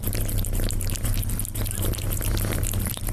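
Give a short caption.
Persian cat eating close to the microphone: continual irregular chewing and crunching clicks, over a steady low hum.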